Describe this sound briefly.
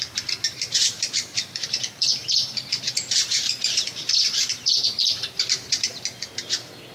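Small songbirds chirping.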